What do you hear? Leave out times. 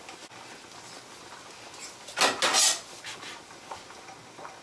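Plastic hot dog packaging crinkling as it is handled and cut open.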